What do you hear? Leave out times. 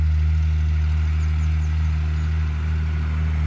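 New Holland tractor's diesel engine running steadily as it drives across a grass field with a fertiliser spreader on the back.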